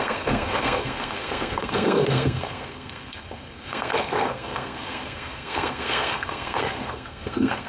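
Soft, irregular shuffling and clothing rustle from a person moving close to the microphone on carpet, with a louder rustle about two and a half seconds in.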